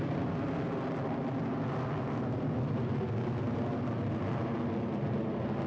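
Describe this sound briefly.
Jet engines of four US Air Force Thunderbirds F-16 Fighting Falcons flying in formation overhead: a loud, steady rumble.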